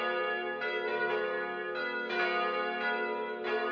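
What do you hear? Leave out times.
The church's peal of three bells, cast by Ulrich & Weule of Apolda (900, 550 and 450 kg), ringing together for a service.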